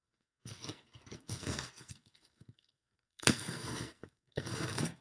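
A knife slitting the packing tape on a cardboard box, with tearing and crunching of tape and cardboard in four rough strokes; the loudest starts sharply about three seconds in.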